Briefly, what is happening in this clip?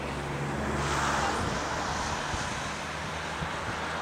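Road traffic.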